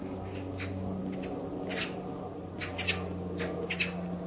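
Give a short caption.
Footsteps crunching and squeaking in snow at a walking pace, over a steady low hum.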